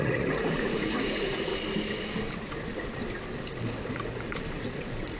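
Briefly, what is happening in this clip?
Scuba diver breathing through a regulator underwater.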